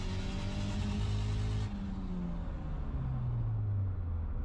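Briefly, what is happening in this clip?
Turbocharged SR20DET four-cylinder engine heard from inside the car's cabin, cruising steadily.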